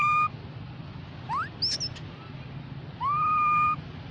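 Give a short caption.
Young macaque giving a string of clear, tonal coo calls, about five, some held level and some rising in pitch, with a couple of higher rising squeaks. These are contact calls to its group.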